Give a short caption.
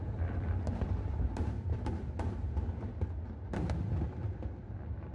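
Aerial fireworks shells bursting in a display: a string of sharp bangs, several in quick succession, over a steady low rumble.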